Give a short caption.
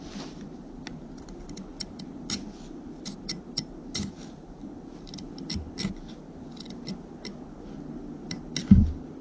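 A hand file scraping along the steel bit of an old Welland Vale True Temper fire axe in short, light strokes: faint scrapes and clicks.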